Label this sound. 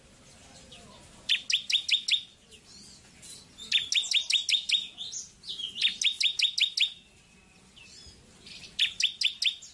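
prinia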